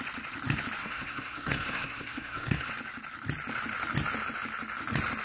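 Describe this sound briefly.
One-third-scale New Holland stationary gas engine model running.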